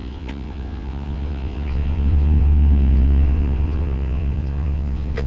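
Low rumble of a passing motor vehicle, heard from inside a car's cabin. It swells about one and a half seconds in and then fades.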